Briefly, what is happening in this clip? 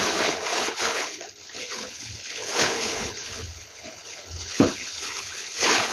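Thin plastic snack wrappers and bags crinkling and crackling as they are handled and sorted, an irregular, continuous rustle with frequent sharp crackles.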